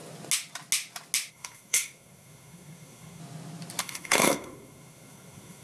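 A quick run of sharp clicks and taps, then one louder knock later on: the plastic lacrosse head and its nylon string being handled while it is strung.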